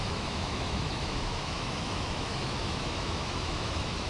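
Steady, loud rushing of white water from a mountain stream cascading over rocks close by.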